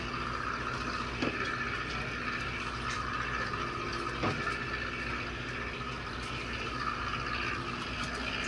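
Fishing boat's engine running steadily at low revs, a constant low hum, with a few light clicks on deck.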